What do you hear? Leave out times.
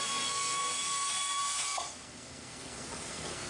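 Compressed air hissing from an air nozzle.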